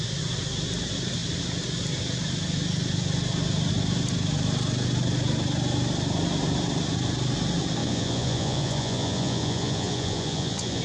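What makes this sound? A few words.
ambient noise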